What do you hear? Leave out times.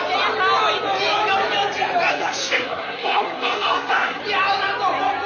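Many voices talking over one another in a large, reverberant hall: a congregation in uproar.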